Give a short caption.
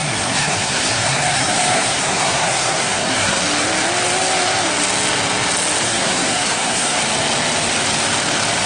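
Several demolition-derby pickup trucks' engines running and revving together, their overlapping pitches wavering up and down over a dense wash of noise.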